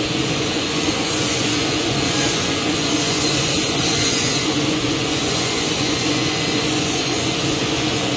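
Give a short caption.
Table saw running steadily while a white oak board is pushed through the blade. The cut adds a rasping hiss that comes and goes.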